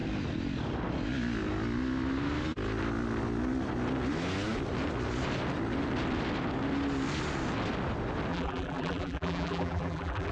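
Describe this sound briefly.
Husqvarna FC four-stroke motocross bike engine ridden hard on the track, its note rising and falling over and over as the rider works the throttle through the gears.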